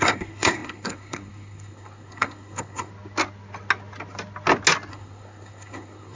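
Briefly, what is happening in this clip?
Plastic clicks and knocks of a black plastic fan and memory shroud being handled and snapped back into an open HP Z620 workstation case.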